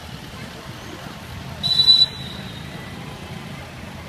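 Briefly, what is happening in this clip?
A motorcade of cars and police motorcycles passes with a steady low engine and traffic rumble.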